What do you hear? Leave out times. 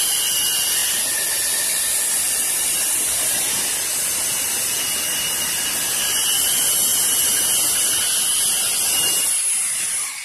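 Angle grinder cutting and grinding steel profile: a steady high whine over loud hissing grinding noise.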